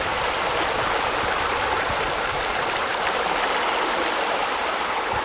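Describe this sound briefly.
Steady rushing and splashing of water falling from pool water features, a spa spilling over into the pool and wall scuppers.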